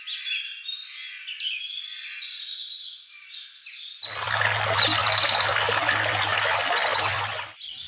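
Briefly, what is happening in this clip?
Many small birds chirping and twittering continuously, in quick overlapping calls.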